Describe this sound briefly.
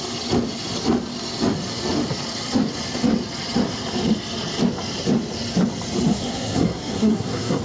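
Steam locomotive pulling away with a train.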